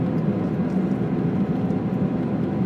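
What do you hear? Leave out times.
Steady engine and tyre noise of a car driving at highway speed, heard from inside the cabin.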